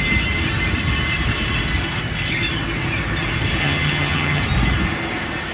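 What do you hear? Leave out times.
Narrow-gauge sugarcane train: a diesel locomotive hauling loaded cane bins, with a steady low rumble and thin, high wheel squeal from the wagons.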